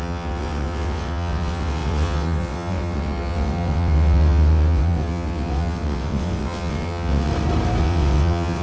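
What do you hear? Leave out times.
Scania OmniCity bus heard from inside the saloon as it drives, with its engine pulling and rising in pitch as the bus picks up speed.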